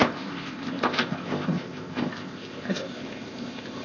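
Small boat's engine idling low, with irregular sharp splashes and knocks of water against the hull.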